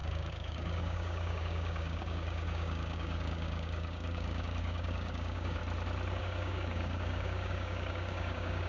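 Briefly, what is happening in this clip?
Tractor diesel engine running steadily at low revs, a constant low hum with a light knock.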